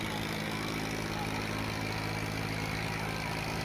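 Tractor diesel engine running at a steady, unchanging speed.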